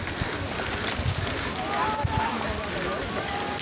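Mountain bikes rolling along a dirt road, with low uneven rumble and rattle, and faint voices of other riders in the group.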